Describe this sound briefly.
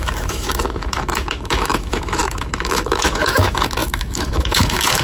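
A clear plastic blister pack being torn open from its backing card, the stiff plastic crackling and crinkling with many sharp clicks and snaps.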